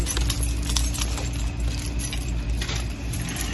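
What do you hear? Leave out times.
Handling noise: a phone's microphone rubbing and brushing against long hair and a jacket while it is carried, a low rumble with scattered small clicks and rustles.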